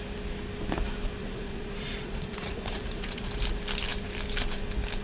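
A plastic card sleeve rustling, then a foil trading-card pack wrapper crinkling as it is peeled open, with scattered sharp crackles that grow more frequent in the second half.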